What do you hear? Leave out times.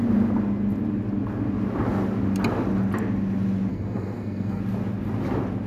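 A steady low machine hum, like an engine running.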